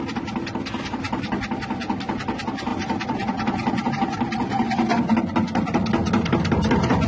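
Electric chip-slicing machine running, its small motor spinning the cutting blades with a fast, even chatter as food is pushed down the feed tube and sliced.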